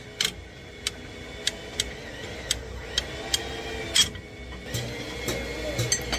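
Irregular sharp metal clinks and taps, about one or two a second, the loudest about four seconds in, as a bent steel-rod hook tool and a steel bar work against the inside of a truck wheel hub.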